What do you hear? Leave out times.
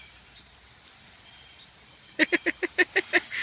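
A small dog yapping.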